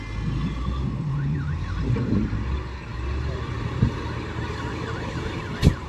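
Diesel engine of an SDLG wheel loader running as it tips a bucket of coke into a dump truck. A faint warbling alarm tone rises and falls twice in the background, and there is a sharp clank near the end.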